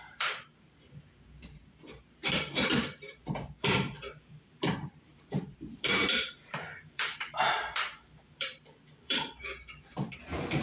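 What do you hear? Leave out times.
Irregular small clicks, scrapes and rattles of metal and plastic as a screw is worked into the mounting of a ceiling-mounted exit and emergency light fixture, in short clusters with gaps between.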